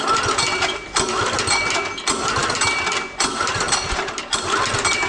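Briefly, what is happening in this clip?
Tiller's 178F single-cylinder diesel engine being turned over.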